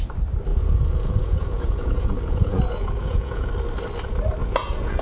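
Repaired Prestige induction cooktop running just after being switched on: a steady low hum, with its cooling fan running. A few faint, short high beeps, and a knock near the end as a steel pan of water is set on the glass top.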